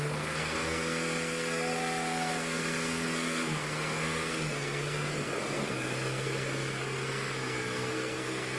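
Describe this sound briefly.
UAZ off-road vehicle's engine running hard at held revs while crawling through deep mud, its pitch stepping up and down several times as the throttle changes.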